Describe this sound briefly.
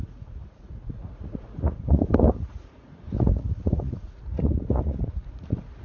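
Strong gusting wind buffeting the microphone, a low rumbling noise that rises and falls irregularly.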